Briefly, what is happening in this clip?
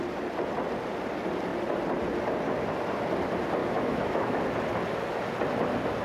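JR East 211 series electric train running across a steel girder bridge.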